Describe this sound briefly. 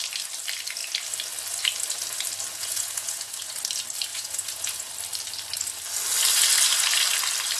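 Urad dal vadas deep-frying in hot oil on medium heat.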